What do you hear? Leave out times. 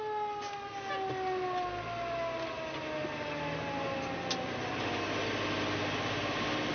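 Fire engine siren wailing up and down.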